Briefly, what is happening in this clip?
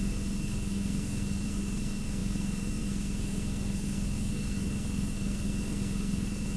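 A car engine idling steadily, with a thin high whine over a low hum.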